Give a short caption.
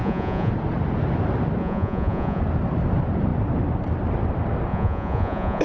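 Mercury outboard motor on a bass boat running steadily as the boat pulls away, heard as a dense, even rush.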